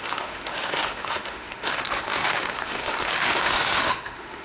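Paper fast-food fry bag crinkling and rustling as it is handled and shaken. The rustling is loudest for about a second toward the end, then dies down.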